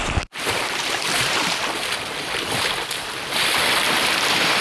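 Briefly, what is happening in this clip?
Shallow sea water washing at the shoreline, with feet splashing and kicking through the small waves.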